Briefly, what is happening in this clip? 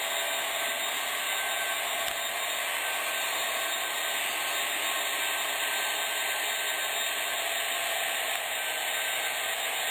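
HO scale MTH SD70M-2 model diesel locomotives running steadily around the track, their Proto-Sound 3.0 onboard diesel engine sound playing through small speakers over the whir of motors and wheels. The sound is a steady noisy drone that keeps one level throughout.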